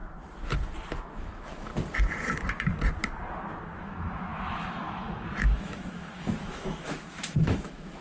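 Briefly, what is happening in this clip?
Footsteps and scuffs over a debris-strewn floor in a gutted room, heard as irregular clicks and knocks.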